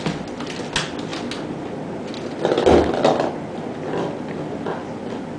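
Light creaks and clicks from a wicker basket, with a louder knock about two and a half seconds in.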